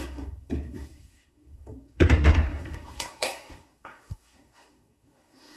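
A built-in cupboard being handled and shut: light knocks at first, a loud thunk with a short rattle about two seconds in, then a few small clicks.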